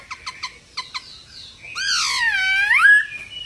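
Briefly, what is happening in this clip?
Male black-throated laughingthrush (Poksay Hongkong) singing vigorously: a varied run of loud whistled phrases, fast repeated notes, swooping glides and rising-and-falling notes repeated in series, with short pauses between phrases.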